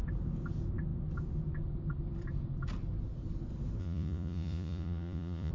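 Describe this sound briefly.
Steady low road and drivetrain rumble heard inside the cabin of a 2020 Hyundai Sonata while driving.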